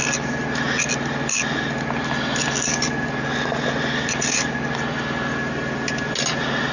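A metal fork scraping and tapping on a plastic cutting board as chunks of raw potato are pushed off into a steel pot: a handful of scattered light clicks and scrapes over a steady background hum.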